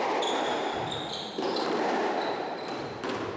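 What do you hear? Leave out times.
A squash rally.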